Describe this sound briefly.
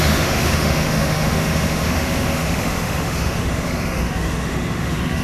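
Highway traffic of heavy diesel trucks and motorcycles passing close by: a continuous engine rumble and tyre noise that swells and fades as each vehicle goes past.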